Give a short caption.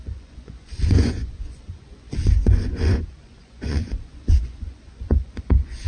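Needle and floss being pushed and drawn through evenweave cross-stitch fabric.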